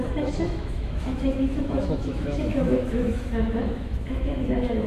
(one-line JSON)
{"title": "Airport of Blagnac, Blagnac, France - Voice in a airport of Blagnac, Blangnac, France.", "date": "2016-12-21 09:00:00", "description": "A female voice invites passenger to go to a specific gate, people are talking and waiting for the check in. French people are talking near me.", "latitude": "43.63", "longitude": "1.37", "altitude": "160", "timezone": "GMT+1"}